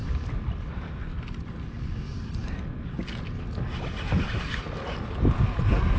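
Wind buffeting the microphone over water lapping at a small boat's hull, as a low steady rumble that gets louder and gustier in the last second or two.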